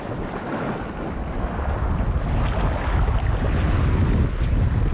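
Wind buffeting the microphone with a steady low rumble, over small sea waves washing onto the shore.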